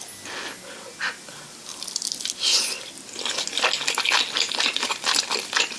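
Close-up chewing of a chewy-skinned dumpling (mandu): wet mouth clicks, sparse at first, then coming thick and louder from about halfway through.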